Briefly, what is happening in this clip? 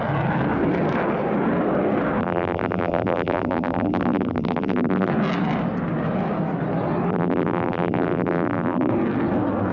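F-35 fighter's F135 jet engine at high power, afterburner lit, a loud continuous rumble of jet noise.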